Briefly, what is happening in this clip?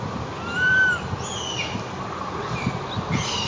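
Infant long-tailed macaque crying for its mother.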